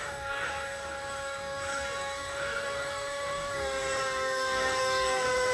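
Electric motor and propeller of a Hobbyking F6F Hellcat foam model plane in flight, a faint steady whine. Its pitch drops just after the start and steps down again about three and a half seconds in, and it grows louder near the end as the plane comes closer.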